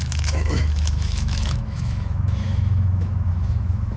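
Small plastic parts bag crinkling as it is handled and opened for about the first two seconds, over a steady low hum, with a sharp click near the end.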